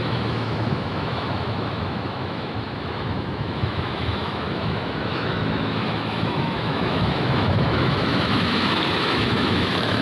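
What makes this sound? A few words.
ocean waves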